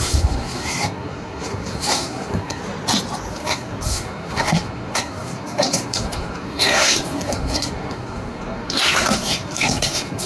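Hands handling and opening a cardboard box and its packaging: irregular rustling, scraping and sharp clicks, with the loudest click about four and a half seconds in and bursts of rustling around seven and nine seconds.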